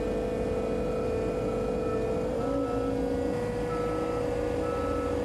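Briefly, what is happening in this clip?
Compact track loader's diesel engine running steadily under load as it backs up steel ramps onto a truck bed.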